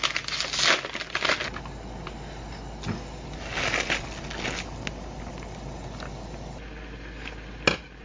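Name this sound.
noodle packet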